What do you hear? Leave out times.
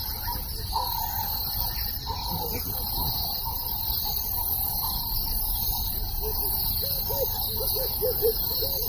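Steady chorus of crickets and other insects.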